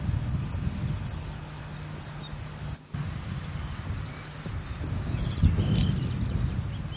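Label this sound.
cricket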